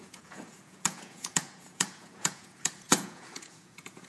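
Sharp metal clicks and taps from a star-bit screwdriver working the screws that hold the heat sink on a laptop video card, about seven irregular clicks over two seconds, starting about a second in.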